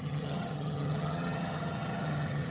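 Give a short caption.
Cars driving off one after another, engines revving and accelerating.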